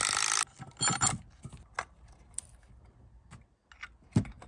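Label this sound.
drill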